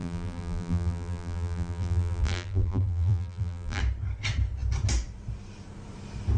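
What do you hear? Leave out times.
Ring-pull lid of a tin can being opened.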